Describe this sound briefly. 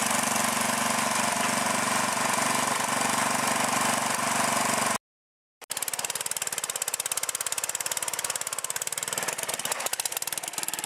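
Sears Suburban garden tractor's engine running steadily while the tractor pushes dirt with its front blade.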